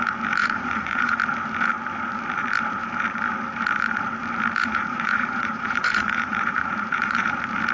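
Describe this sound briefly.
Wind and road noise rushing over a camera carried on a racing road bike at speed, fluctuating steadily, with frequent sharp clicks and rattles from the bike and mount.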